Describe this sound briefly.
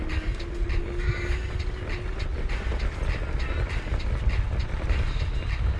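IO Hawk electric scooter riding over a bumpy dirt path: the tyres and frame rattle and click over the ground, under a low wind rumble on the microphone.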